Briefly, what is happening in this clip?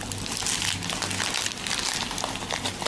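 Foil chocolate wrapper being unwrapped by hands in thin plastic gloves.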